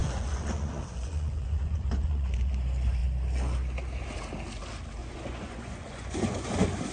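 Wind buffeting the microphone outdoors, with a heavy low rumble that drops away about four and a half seconds in and a brief louder gust near the end.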